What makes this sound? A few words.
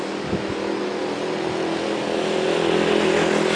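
vehicle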